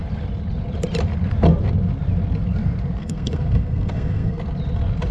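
Road bicycle being ridden uphill: steady low wind and tyre noise on the microphone, with a few sharp clicks and knocks from the bike, the loudest just under one and a half seconds in.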